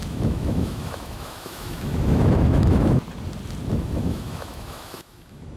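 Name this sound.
wind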